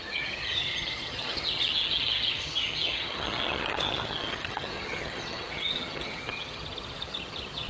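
Several songbirds singing at a distance in a still woodland: faint overlapping chirps and short high trills, with no wind. Two faint clicks sound near the middle.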